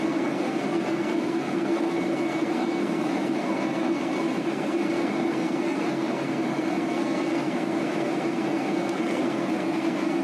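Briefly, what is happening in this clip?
Steady jet-engine and airflow noise inside the cabin of a Boeing 767-300 airliner in flight: an even low hum with a faint high whine held above it.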